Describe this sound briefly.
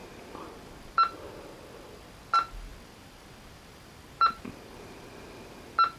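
Kenwood TS-430S transceiver stepping up through its bands.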